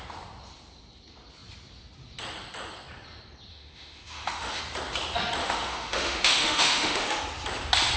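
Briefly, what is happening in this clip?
Table tennis rally: the celluloid ball clicking off rubber paddles and bouncing on the table, each hit echoing in a large hall.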